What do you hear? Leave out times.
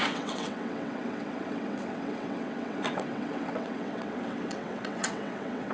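Plastic Lego pieces clicking and rattling as they are handled and pressed together.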